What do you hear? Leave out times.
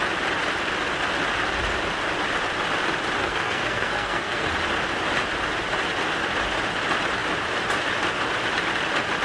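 Steady rain falling: an even, continuous hiss with no breaks.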